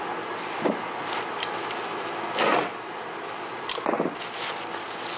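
Hands handling things on a wooden workbench: a few light knocks, a short loud rustle or scrape about two and a half seconds in, and a quick rattle of clicks about four seconds in.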